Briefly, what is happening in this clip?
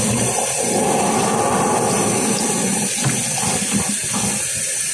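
Kitchen faucet running a thin stream into a dish pan of soapy water in a stainless steel sink, with a sponge squelching and the water sloshing.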